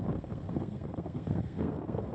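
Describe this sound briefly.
Wind buffeting the microphone on a moving vehicle, over the vehicle's engine and road noise. The gusting noise rises and falls unevenly.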